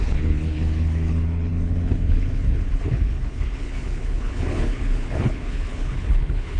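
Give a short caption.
Ford Sierra's engine and exhaust heard from inside the cabin, running steadily.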